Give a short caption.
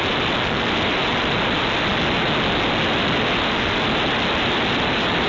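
Loud, steady rush of airflow noise over the microphone of a camera mounted on a ParkZone T-28 Trojan electric RC plane in flight.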